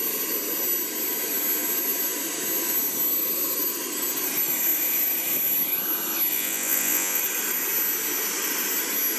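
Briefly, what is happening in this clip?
Small model gas turbine running steadily.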